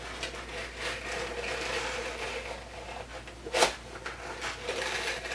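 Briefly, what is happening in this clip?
Origami paper being handled and worked in the hands, rustling and crinkling, with about three sharp clicks of the paper snapping or tapping.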